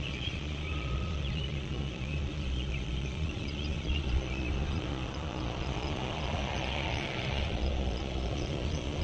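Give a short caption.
Low, steady rumble of a distant freight train receding down the line.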